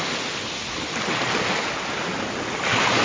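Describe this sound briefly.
Small ocean waves breaking and washing up a pebble beach.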